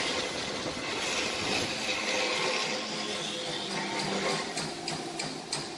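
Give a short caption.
Workshop tool noise from machinery being serviced: steady clattering and scraping.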